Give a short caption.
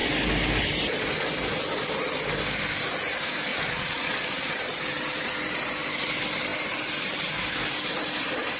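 Pressure washer spraying a catamaran's hull, a steady hiss of high-pressure water on the fibreglass, blasting off marine growth. A faint steady tone runs underneath.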